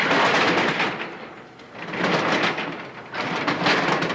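Steel roll-down security gate on a shop front being rolled up, rattling loudly in three long pushes.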